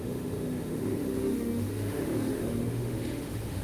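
A motor vehicle engine running as a steady low drone, its pitch shifting slightly about halfway through.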